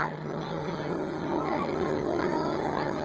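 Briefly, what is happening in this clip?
Crown Supercoach Series II bus engine running under way.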